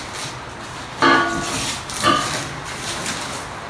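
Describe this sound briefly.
Plastic and foam packing wrap rustling as parts are pulled out of a cardboard box.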